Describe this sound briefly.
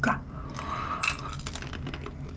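Chewing of shine muscat grape tanghulu, the hard sugar shell cracking in irregular sharp crunches.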